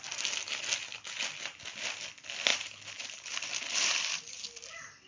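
Clear plastic packaging bag crinkling and rustling as hands handle and open it around a folded saree, a dense run of quick crackles that dies away about four and a half seconds in.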